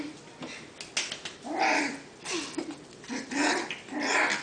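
Four-week-old labradoodle puppies giving short whining, yipping calls that bend in pitch, five or six of them, with a few sharp clicks about a second in.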